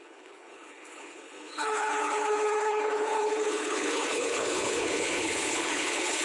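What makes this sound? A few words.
train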